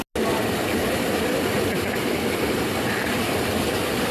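Fast water in an irrigation channel rushing and churning, a steady low rush. The sound drops out completely for a moment just after the start.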